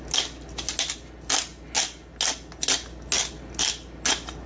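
A hand-twisted pepper mill grinding black pepper, in short crunchy strokes about two a second.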